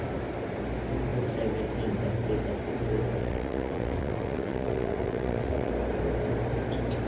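Electric fan running close by with a steady drone.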